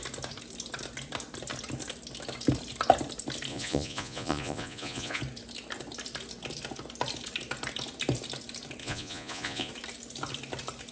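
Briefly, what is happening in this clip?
Lumpia frying in hot oil in a deep stainless pan: a steady crackling sizzle, with a few sharp clicks of metal tongs against the pan.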